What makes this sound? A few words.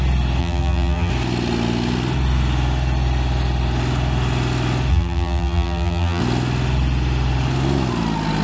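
tractor engine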